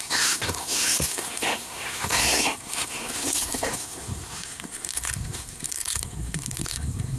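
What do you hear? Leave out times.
Cane Corso puppy playing in long grass: rustling as she rolls and wriggles, and irregular crunches and cracks as she chews and pulls on a wooden stick.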